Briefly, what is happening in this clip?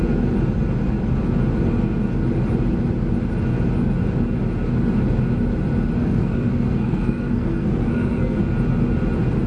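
Cabin noise of a Sukhoi Superjet 100 taxiing, its PowerJet SaM146 turbofans at low power: a steady drone with a low hum and a few higher tones, heard from a seat beside the wing.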